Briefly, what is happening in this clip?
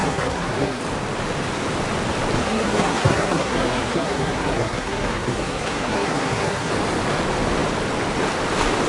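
Ocean surf washing in.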